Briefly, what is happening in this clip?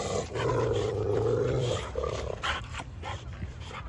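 Dogs growling in rough play.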